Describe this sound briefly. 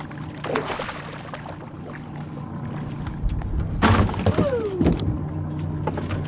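A bonita (false albacore) splashes at the surface beside the boat.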